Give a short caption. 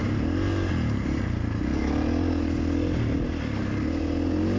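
Dirt bike engine under way, its pitch rising and falling again and again as the throttle is opened and eased off.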